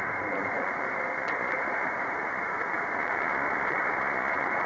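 Steady, muffled hiss and static from a JRC NRD-545 shortwave receiver tuned to a weak AM signal on 4755 kHz, with no clear programme coming through. One brief click about a second in.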